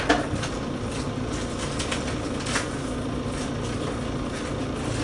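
Steady low room hum with light handling clicks: one sharp click about a third of a second in and a fainter one near the three-second mark.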